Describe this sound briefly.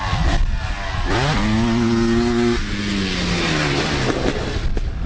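Sidecar motocross outfit's engine revving hard, its pitch climbing, holding and falling again with throttle and gear changes.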